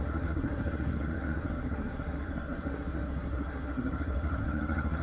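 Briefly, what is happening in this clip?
Honda NC750X parallel-twin engine running steadily at low speed, heard from on board the moving motorcycle, with a low, continuous rumble.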